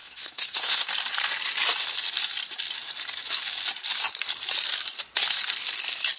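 Sheet of aluminum foil crinkling and crackling as it is folded and pressed around a finger, with a brief pause about five seconds in.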